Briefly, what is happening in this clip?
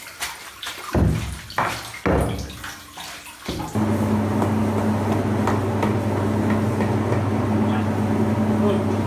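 A wooden paddle punching down crushed grapes and stems in a vat: wet squelches and knocks.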